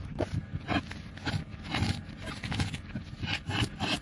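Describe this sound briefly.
Chef's knife chopping a green bell pepper on a cutting board: a rapid, irregular run of sharp knocks as the blade cuts through and strikes the board.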